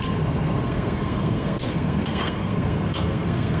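A few light metallic clinks of steel instruments as a large ring tool with lever arms is taken off an osseointegration implant's dual-cone adapter. The sharpest clink, with a brief ring, comes a little before halfway, and two softer clicks follow.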